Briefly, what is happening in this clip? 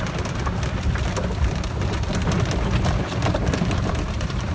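Small open utility cart driving along gravel and dirt paths: a steady low rumble with tyre crunch and small rattles.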